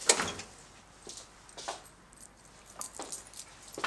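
Clothes being handled in a hurry: fabric rustling and a few short clatters, the loudest about a third of a second in, then smaller ones near two and three seconds.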